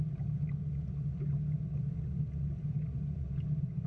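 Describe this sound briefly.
Performance speedboat's engine running at a steady cruise, a deep, even drone.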